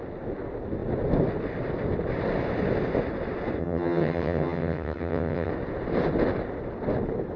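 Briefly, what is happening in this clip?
Wind buffeting the microphone over the rumble and crunch of a Giant Glory downhill mountain bike's tyres on loose dirt and rock, riding fast downhill; the noise swells and eases unevenly.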